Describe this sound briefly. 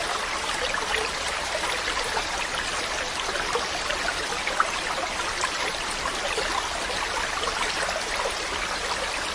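A stream flowing steadily, a continuous babble of running water with small splashes now and then.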